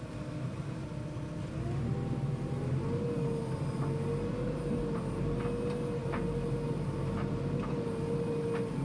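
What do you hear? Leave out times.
JCB 3DX Super backhoe loader's diesel engine running as the machine drives. Its pitch rises and falls several times with the throttle.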